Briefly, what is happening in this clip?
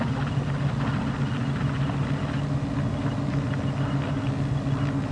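An engine idling steadily with an even low hum, with faint scattered clicks over it.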